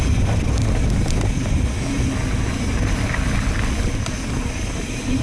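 Wind buffeting the microphone over a steady low rumble from riding a mountain bike down a dirt trail, with scattered clicks and rattles. The hiss drops away abruptly near the end.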